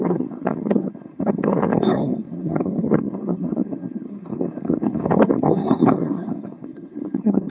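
Gusting wind on the microphone, rising and falling, with scattered small clicks. Just before the end comes a sharp knock: a football struck for a free kick.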